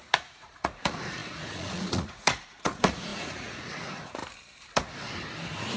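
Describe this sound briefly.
Skateboard rolling back and forth on a wooden mini ramp. The wheels rumble, swelling and fading with each pass, and sharp clacks come as the trucks and tail hit the coping at the top of the walls.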